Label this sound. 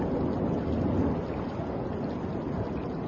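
ship wake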